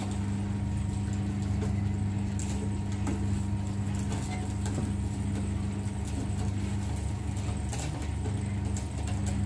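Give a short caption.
Electric sugarcane juicer running with a steady motor hum as cane stalks are fed through its rollers and crushed.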